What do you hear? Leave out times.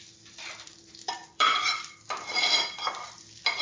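Hot tempering oil sizzling faintly as it is poured from a pan into a bowl of ginger curry.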